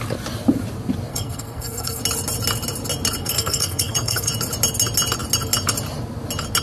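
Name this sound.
stirring stick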